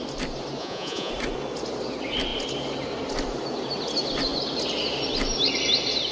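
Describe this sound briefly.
Birds chirping over a steady outdoor hiss.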